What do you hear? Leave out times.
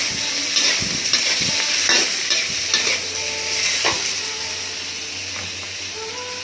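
Food sizzling in a steel wok while a spatula stirs and scrapes it, with irregular sharp clacks of the spatula against the pan.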